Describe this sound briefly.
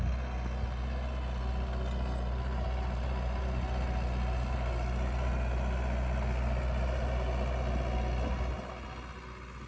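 Diesel engine of a New Holland TT4030 tractor running steadily.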